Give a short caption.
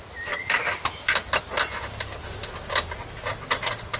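Metal air filter housings being handled and fitted back onto an MGB's twin carburettors: scattered clicks, knocks and light metallic rattles.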